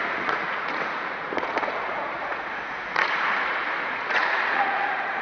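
Ice hockey play: skate blades scraping across the ice, with about half a dozen sharp clacks of sticks and puck.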